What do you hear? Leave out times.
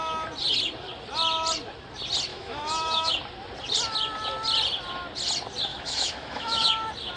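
Birds chirping densely and continuously, with short, repeated pitched calls underneath.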